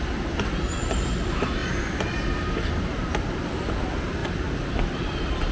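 Steady low rumble of city traffic, with a few faint, irregular ticks of footsteps on stone stairs.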